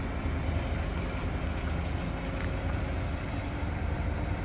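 Diesel engine of a truck-mounted loading crane running steadily while the crane holds a BTR-40 wreck aloft. It is a steady low drone with a faint, even whine above it.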